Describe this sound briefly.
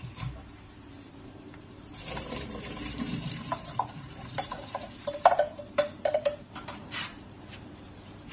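Boiled macaroni and its hot water poured from a saucepan into a stainless-steel colander in a sink: a couple of soft knocks.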